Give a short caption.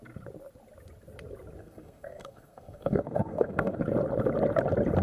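Scuba diver's regulator breathing heard underwater: a brief hiss of inhalation through the regulator.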